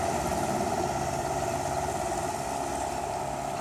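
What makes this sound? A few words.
motorboat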